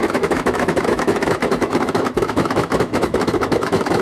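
Pie Face Showdown game buttons being mashed as fast as possible by two players: a rapid, dense stream of plastic clicks, with a wavering hum beneath.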